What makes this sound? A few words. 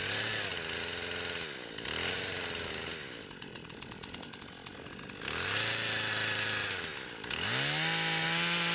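chainsaw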